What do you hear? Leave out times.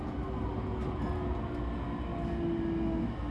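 Interior running noise of a JR E531-series electric train braking to a stop. The traction motors whine in several tones that fall steadily in pitch as the train slows from about 60 km/h to a standstill, over a steady rumble of wheels on rail.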